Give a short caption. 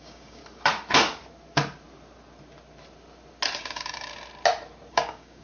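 Sharp plastic and metal clicks and knocks as precision screwdrivers are set down and fitted back into a red plastic screwdriver case.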